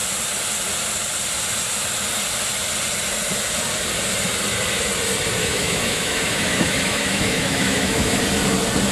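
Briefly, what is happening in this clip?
Narrow-gauge steam locomotive No. 190 'Lyd' working a train toward and past.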